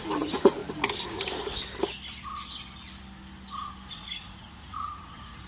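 A few faint clicks and knocks of handling, then a bird giving a short, plain call about every second and a bit, four times.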